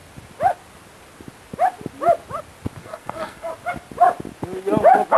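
A dog giving short, repeated yelping barks, a few a second, getting louder near the end.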